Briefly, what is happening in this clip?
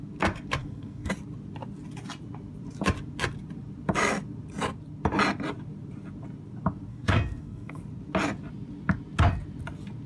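Chef's knife chopping on a plastic cutting board, cutting shallot, chilies and garlic.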